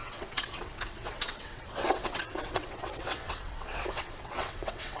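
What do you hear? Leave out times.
Close-miked chewing of a mouthful of leafy greens and enoki mushrooms, with many short wet mouth clicks and crunches.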